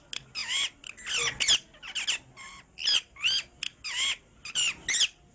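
Rose-ringed parakeet chattering: a quick run of about a dozen short, high-pitched squawky calls that stop a little before the end.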